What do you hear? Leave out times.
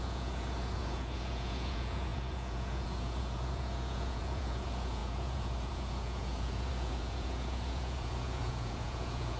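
Cabin noise inside a single-engine Cessna on final approach to land: the piston engine and propeller drone steadily under a rush of air.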